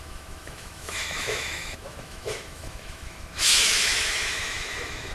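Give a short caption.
Hiss of compressed air from the air system of an Ohmi Railway 900 series electric train, heard from inside the car: a short burst.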